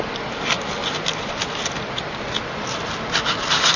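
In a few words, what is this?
foil wrapper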